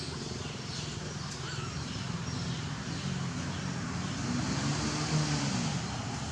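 A motor vehicle's engine running steadily, rising and then falling in pitch and getting louder about five seconds in, over a constant high hiss.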